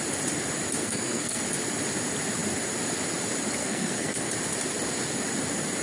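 Light metallic clicks and taps as a small folding stainless-steel box stove and its wire grill grate are handled, two sharper ones a little over half a second in, over a steady outdoor background hiss with a high steady hum.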